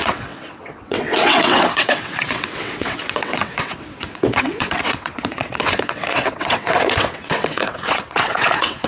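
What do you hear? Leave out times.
A clear plastic blister pack and its cardboard backing card being torn apart and crinkled by hand, with irregular crackles and sharp clicks of the stiff plastic.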